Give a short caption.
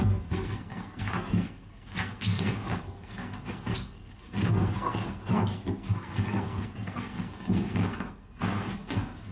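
Rubber boots treading and grinding on cabbage leaves and mashed food on a wet floor, crushing them in irregular, closely spaced steps.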